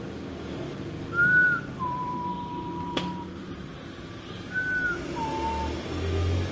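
A two-note whistle repeated about every three seconds: a short, higher note that rises and falls, followed by a longer, lower held note. Two sharp clicks sound, one near the start and one in the middle.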